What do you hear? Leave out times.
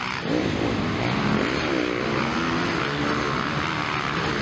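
Motocross bike engines revving up and down as riders race around the track, several engines overlapping with pitch that rises and falls through the gears.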